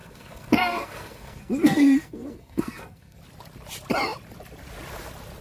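A person's short wordless vocal sounds, throat clearing and coughing: four brief bursts, the loudest about one and a half seconds in, over a faint steady background hiss.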